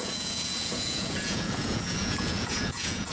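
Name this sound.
passenger train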